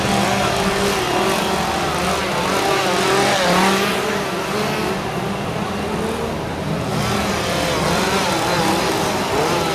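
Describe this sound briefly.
Several chainsaws revving at once, their engine pitch repeatedly rising and falling.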